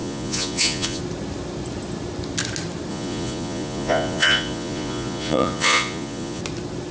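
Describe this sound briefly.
Two eggs being cracked on a glass mixing bowl: a handful of short, sharp taps and shell cracks spread through.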